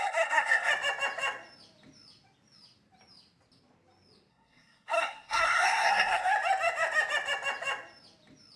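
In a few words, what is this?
rooster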